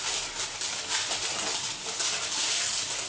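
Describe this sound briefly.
Baking parchment rustling and crinkling in irregular little crackles as hands press a rolled dough into a parchment-lined loaf tin.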